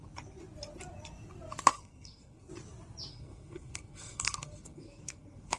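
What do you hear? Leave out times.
A person biting and chewing food close to the microphone: scattered mouth clicks.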